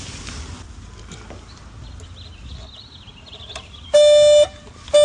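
Car alarm going off with two loud beeps, each about half a second long and a second apart. It is set off when the battery's negative terminal is reconnected.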